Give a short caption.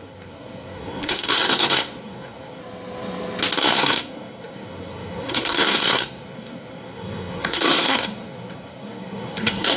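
MIG welder laying short spot welds on sheet-metal cab panels.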